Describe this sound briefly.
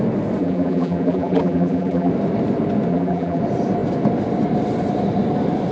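Interior running noise of an E2 series Shinkansen train: a steady rumble of wheels on rail with scattered faint clicks.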